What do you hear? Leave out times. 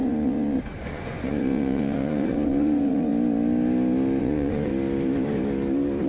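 300 cc two-stroke enduro motorcycle engine under way off-road, its pitch rising and falling over and over as the throttle is opened and closed and gears change, with a few brief drops where the throttle is shut off.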